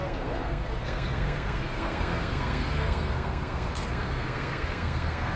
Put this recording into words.
Walking through the traditional market